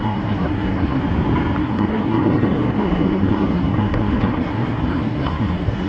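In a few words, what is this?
machinery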